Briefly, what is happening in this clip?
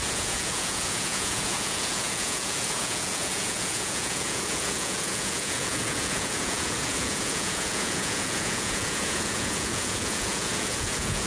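Heavy thunderstorm rain pouring steadily onto pavement.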